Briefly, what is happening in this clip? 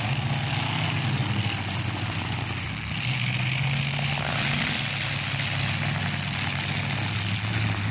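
Several demolition derby cars' engines running and revving together, the pitch rising and falling as they drive and push through the mud.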